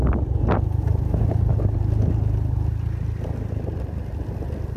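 Motorcycle engine running at low speed while riding over a rough dirt track, with a few sharp knocks and rattles from bumps in the first second.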